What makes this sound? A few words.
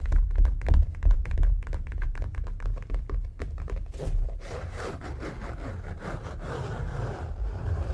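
canvas scratching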